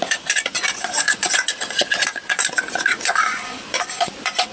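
Steel spoon scraping and knocking inside a stainless-steel mixer-grinder jar, emptying ground coconut paste into a pot: a fast, irregular run of metallic clinks and scrapes with a faint ring from the jar.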